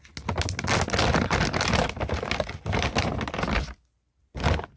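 Close handling noise from a phone being picked up and set in place: dense rustling and crinkling with sharp clicks, rubbing right at its microphone. The sound drops out completely for about half a second near the end.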